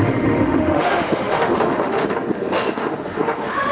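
Expedition Everest roller coaster train running along its steel track, a loud rush and rattle of the cars and wheels. About a second in the sound turns into a noisier clatter with sharp knocks.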